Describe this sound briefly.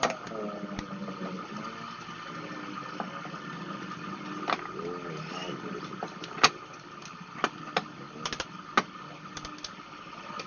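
Irregular metallic clicks and knocks as a corded angle grinder is handled and fitted against a welded steel bracket and base plate, over a faint steady hum.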